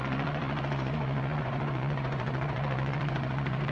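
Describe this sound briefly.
Pitts Special S-2A aerobatic biplane's engine and propeller running at power as it flies aerobatics overhead, the note shifting in pitch as it manoeuvres and passes.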